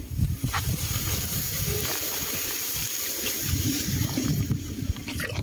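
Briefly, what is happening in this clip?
Small boat moving through water and floating plants: water sloshing and leaves brushing along the hull, with scattered sharp knocks.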